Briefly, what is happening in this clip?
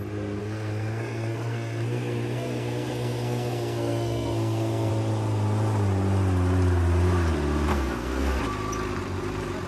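Heavy diesel truck engine running loud and steady.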